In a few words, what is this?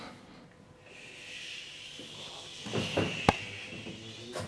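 person hissing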